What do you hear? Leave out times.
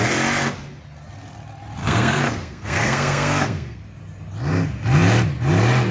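Monster truck engine revving hard in repeated bursts, its pitch climbing and dropping again and again.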